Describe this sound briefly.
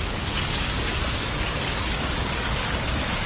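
Steady rush of river water over rapids and falls, an even, unbroken hiss.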